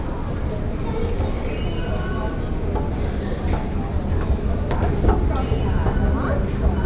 Banqiao Station, New Taipei City - walking in the MRT station
walking in the MRT station
New Taipei City, Taiwan, 30 September 2015